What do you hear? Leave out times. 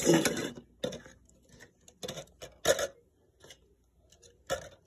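Red plastic party cups being handled and stacked close to the microphone: scattered light plastic clicks and knocks with some rubbing.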